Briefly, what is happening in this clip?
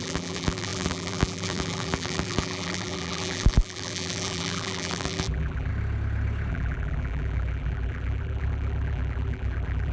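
Arc welding on steel angle iron.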